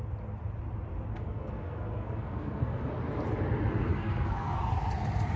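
A motor vehicle passing: a rushing noise that swells for a few seconds, loudest about four to five seconds in, then fades, over a steady low hum.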